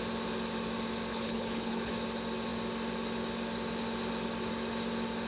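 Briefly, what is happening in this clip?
Steady, unchanging machine hum with several constant tones from a TIG welding setup running during welding.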